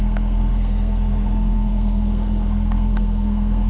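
Ford Galaxy's engine idling steadily, with a few faint clicks over it.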